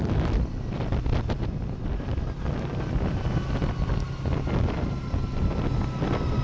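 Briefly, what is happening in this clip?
Small off-road vehicle's engine running as it drives along a dirt ranch track, with a thin whine that rises in pitch as it picks up speed.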